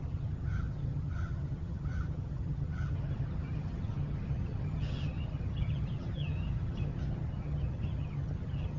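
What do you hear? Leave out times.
Sparrows and starlings feeding, chirping in a steady scatter of short, high chirps, over a steady low rumble.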